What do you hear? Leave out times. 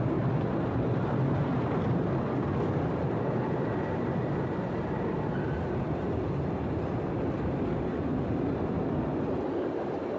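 Postojna Cave's open-car tourist train running along its track.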